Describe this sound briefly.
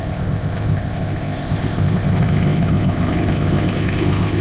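A level-crossing warning bell sounds in an alternating two-tone pattern while a diesel locomotive's engine rumble grows as the passenger train approaches.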